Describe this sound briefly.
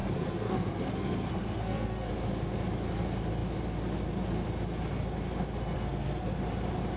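Automatic car wash running, heard from inside the car: a steady machine drone with a low hum, and water spray against the windshield and body.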